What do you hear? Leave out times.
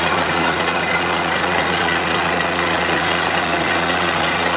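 Borewell drilling rig running steadily while drilling: a loud, constant mechanical din with a steady low drone underneath.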